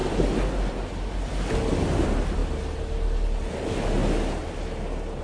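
Wind buffeting the microphone, with rumbling gusts over the wash of the sea and waves.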